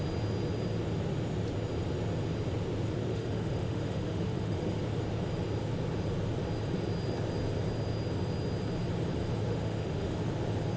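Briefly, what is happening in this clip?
Steady in-flight cockpit noise of a Cessna Citation Mustang light jet: airflow and the hum of its twin turbofans, a constant low-pitched rush with a faint high whine above it.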